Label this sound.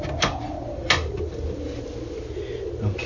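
cable connector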